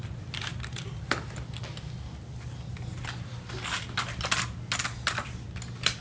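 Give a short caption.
A computer keyboard's plastic keys clacking irregularly as a baby's hands bang and press on them.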